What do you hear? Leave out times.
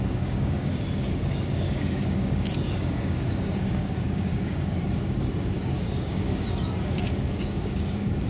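Steady low diesel drone of ships' engines on the river, with gulls calling in short chirps over it and a couple of sharp clicks.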